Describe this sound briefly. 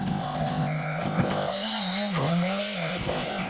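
TM 80 two-stroke dirt bike engine revving up and down as it is ridden.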